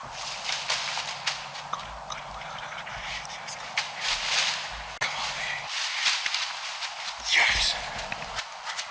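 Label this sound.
deer footsteps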